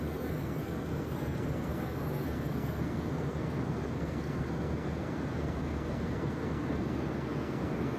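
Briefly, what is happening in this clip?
Union Pacific passenger cars rolling past close by: a steady, even noise of steel wheels running on the rails.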